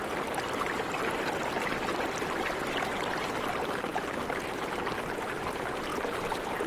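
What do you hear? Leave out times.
River water flowing, a steady even rush that does not change.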